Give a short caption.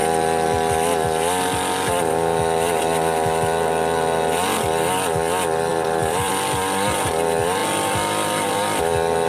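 Two-stroke petrol chainsaw running at high revs with its bar buried in a log, the engine pitch wavering as it bogs under the cutting load.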